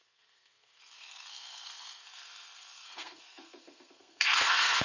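Hot coconut-oil tempering of mustard seeds, shallots, dried chillies and curry leaves sizzling faintly in the pan. About four and a half seconds in, it is tipped into a clay pot of coconut curry and breaks into a sudden loud sizzle, with a few knocks.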